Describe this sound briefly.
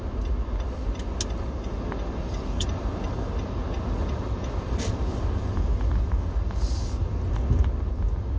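Car's engine and road rumble heard from inside the cabin while driving, a steady low drone with a few faint clicks.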